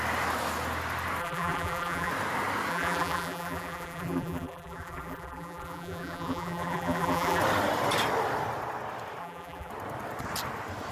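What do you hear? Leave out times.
Wind and road noise while riding a bicycle along a street.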